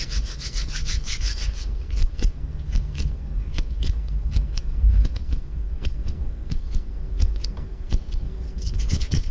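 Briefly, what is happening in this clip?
Bare hands rubbing and brushing together close to a foam-covered microphone: a fast, dry swishing in long loud stretches, with quieter spells of lighter rustling in between.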